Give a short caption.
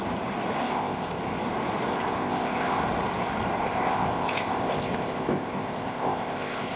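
Great Fountain Geyser erupting.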